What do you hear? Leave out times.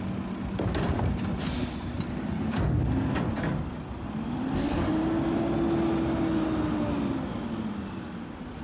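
Mack front-loader garbage truck's diesel engine revving up and down several times as it works the cart-dumping arm and pulls away.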